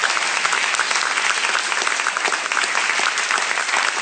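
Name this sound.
applause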